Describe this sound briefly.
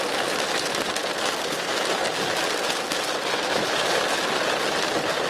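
Heavy rain falling on a car's windshield and roof, heard from inside the car: a steady, dense hiss of drops.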